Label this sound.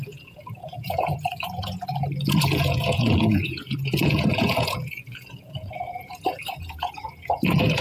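water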